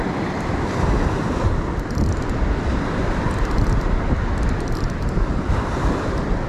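Surf breaking and washing up the sand, with wind buffeting the microphone in a low rumble.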